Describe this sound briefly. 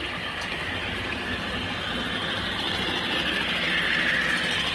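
Model train running on a layout's track: a steady rolling noise of wheels on the rails over a low motor hum.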